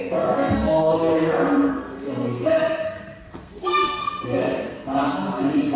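Indistinct voices talking in a large room, including a higher-pitched voice about four seconds in.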